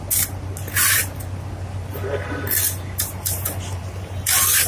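Short scraping strokes of a steel mason's trowel on mortar and brick, several in a row, with the longest and loudest near the end, over a low steady hum.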